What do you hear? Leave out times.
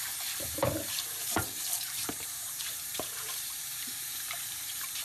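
Hands scrubbing and sloshing raw meat in a sink of salted cold water, with irregular small splashes and knocks, to clean the slime off.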